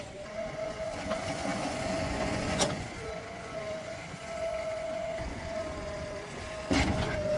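JCB 3DX Plus backhoe loader working, its diesel engine running under a steady high whine. A sharp clank comes about two and a half seconds in and a louder one near the end as the backhoe bucket works the soil.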